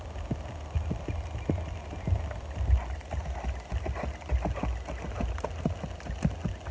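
Hoofbeats of a ridden grey horse on dry, grassy ground: irregular dull thuds over a low rumble.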